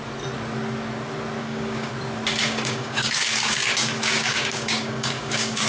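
Crinkly plastic food packet crackling and rustling as it is handled and torn open by hand, starting about two seconds in. A steady low hum runs underneath.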